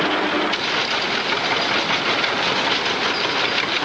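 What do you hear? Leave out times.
Grain binder cutting rice: a steady mechanical clatter and rattle from the reel, cutter bar and moving parts.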